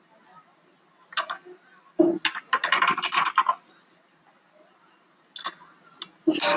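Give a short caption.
Irregular sharp clicks and taps, like keys being typed.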